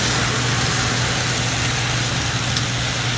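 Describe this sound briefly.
N scale model passenger train running on track: a steady hum from the Kato locomotive mechanisms under a continuous rolling noise of small wheels on rail.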